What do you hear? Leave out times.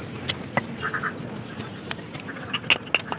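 A knife scraping and shaving thin bamboo strips in short irregular strokes, with scattered clicks and knocks of the blade on the bamboo and the wooden block.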